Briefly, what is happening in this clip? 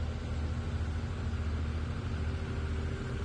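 Montana 4320 tractor's diesel engine idling steadily, with a low rumble.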